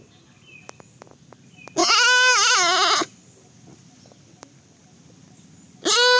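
A baby goat bleating twice: a wavering bleat of just over a second starting about two seconds in, and a second one beginning near the end.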